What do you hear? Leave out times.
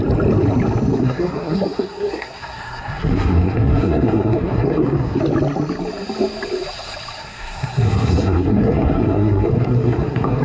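Scuba divers' exhaled air bubbling out of their regulators, heard under water.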